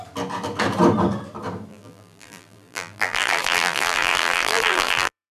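The last sounds of a double bass and voice piece die away, then a small audience applauds from about three seconds in; the applause cuts off suddenly near the end.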